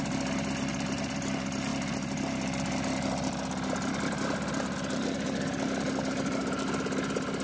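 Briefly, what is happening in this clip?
Mercury 4.5 hp two-stroke outboard motor running in a test barrel of water on rich-mixed fuel.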